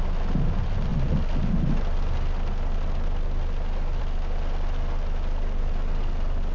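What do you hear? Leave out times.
Steady noise inside a car in heavy rain: engine and road rumble with rain on the bodywork.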